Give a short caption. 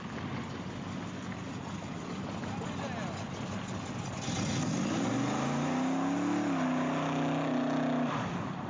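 Old cars driving past on a street.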